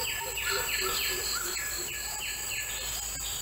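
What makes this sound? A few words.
birds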